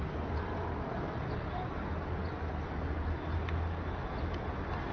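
Steady low rumble of outdoor urban background noise, with faint voices and a few light ticks.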